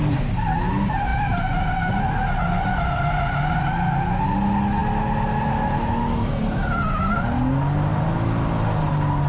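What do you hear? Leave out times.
Heard from inside the cabin, the turbocharged straight-six of a Toyota JZX100 Mark II drift car has its revs rising and falling through the corners while the rear tyres squeal in a wavering, unbroken howl as the car slides.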